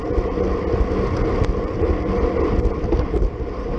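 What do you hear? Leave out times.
Steady wind buffeting and road rumble on an action camera travelling at racing speed, with a few faint ticks scattered through.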